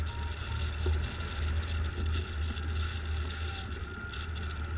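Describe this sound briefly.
Airflow buffeting the microphone of a camera on a hang glider in flight, a loud steady low rumble with a hiss over it. Faint short rising beeps, typical of a flight variometer, come and go through it.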